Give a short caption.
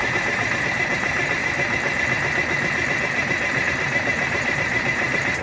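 Cold start of a Detroit Diesel Series 60 12.7-litre truck engine that has sat for a week.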